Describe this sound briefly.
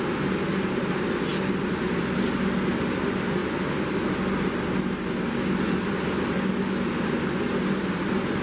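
Steady drone of a stationary train's machinery idling: a constant low hum over a rumble.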